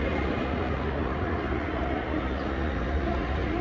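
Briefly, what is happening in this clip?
Steady city street traffic: cars and minibuses passing on the road, a continuous engine and tyre noise with a heavy low rumble.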